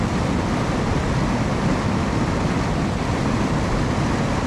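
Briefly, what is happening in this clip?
A fast mountain river rushing over boulders and through whitewater rapids: a steady, loud rush of water with no let-up.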